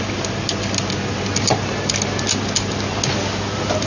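Scattered small clicks and taps of wire and a screwdriver against the plastic housing and terminals of a contactor as a wire is routed and connected, the sharpest about two and a half seconds in, over a faint steady hum.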